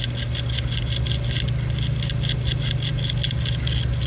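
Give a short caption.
Monarch caterpillar chewing a milkweed leaf: a rapid run of faint crunching clicks.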